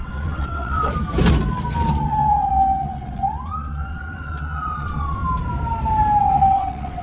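Wailing emergency siren of a fire-brigade vehicle on its way to a fire, each cycle rising quickly then falling slowly over about four seconds, with a second, steadier siren tone above it. Engine and road rumble run underneath, heard from inside a moving car, and a sharp knock comes about a second in.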